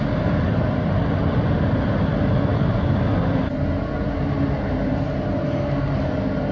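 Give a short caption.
Steady low engine and machinery drone at a canal lock: an inland cargo ship's diesel and the lock gates' machinery.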